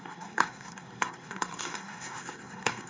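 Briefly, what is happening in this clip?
Plastic window-cling sheet crinkling and crackling in irregular sharp snaps as clings are peeled out of their backing.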